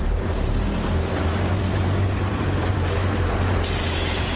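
Off-road competition vehicle's engine running with a steady low rumble, heard from inside the open cab. A hiss comes in near the end.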